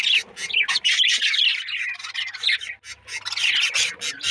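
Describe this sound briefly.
Budgerigars chattering and squawking without a break, a dense mix of rapid chirps and harsh calls.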